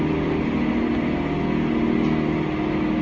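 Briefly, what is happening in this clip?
Piano chord held and ringing on, several low notes sustaining and slowly dying away.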